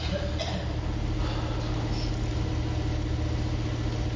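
Steady low machine hum, like an engine running at idle, holding an even level with a few faint brief sounds over it.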